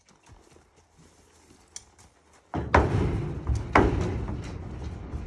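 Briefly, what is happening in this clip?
Horse's hooves stepping up into a stock trailer: a few soft steps on dirt.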